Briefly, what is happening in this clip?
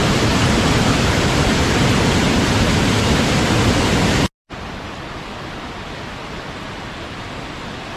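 Waterfall's steady, even rushing noise.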